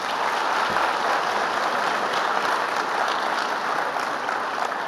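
Audience applauding, building quickly at the start, holding steady, then fading near the end: a welcome for a speaker coming to the podium.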